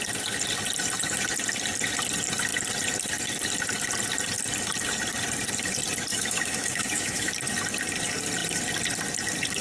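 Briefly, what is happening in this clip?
Aquarium air bubbler and filter running: a steady bubbling and trickling of water, with many small pops of bursting bubbles.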